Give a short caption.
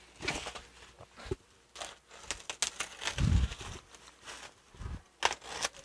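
Black bubble-wrap packaging being slit with a box cutter and peeled off a cardboard box: scattered crinkling and tearing of plastic.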